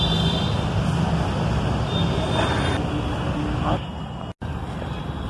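Steady outdoor background rumble, like distant road traffic, with faint voices. It cuts out for a moment partway through and comes back a little quieter.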